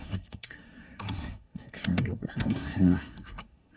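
Plastic LEGO bricks clicking and rattling as a built section is pressed onto the model and parts are handled, with several sharp clicks in the first second.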